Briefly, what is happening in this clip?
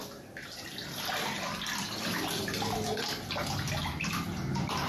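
Hands swishing spinach leaves about in a tub of water and lifting handfuls out, with irregular sloshing and splashing.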